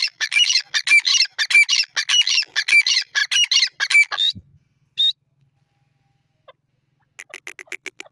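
Grey francolin calling: a loud, fast run of repeated shrill calls for about five seconds, one last note shortly after, then near the end a much quieter, fast series of clicks.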